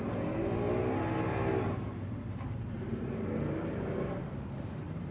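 Boat outboard engines revving up and easing back twice, over a steady low engine drone.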